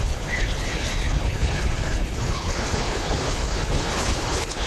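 Steady wind rumble buffeting the microphone, with a couple of short high chirps over it.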